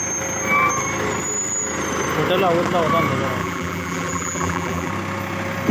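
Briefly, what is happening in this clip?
Mahindra Arjun tractor's diesel engine running steadily under heavy load as it slowly hauls two trailers of sugarcane.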